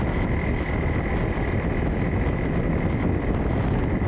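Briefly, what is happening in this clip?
Off-road vehicle riding along a forest trail: a constant rumble of engine and wheels with a steady high-pitched whine over it.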